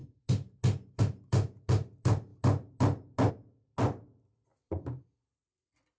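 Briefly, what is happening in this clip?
Hammer driving a nail into the wooden garboard plank of a dory hull. A light setting tap comes first.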